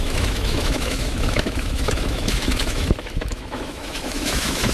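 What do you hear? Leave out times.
Knolly Delirium mountain bike descending fast over rocky, leaf-covered singletrack. Wind buffets the camera's microphone over the rattle of the bike and the clatter of the tyres over rocks and roots, with frequent sharp knocks.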